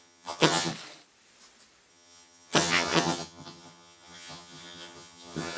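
Two loud thumps about two seconds apart, each with a short noisy tail, and a softer one near the end.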